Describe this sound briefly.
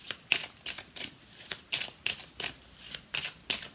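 A deck of oracle cards being shuffled by hand.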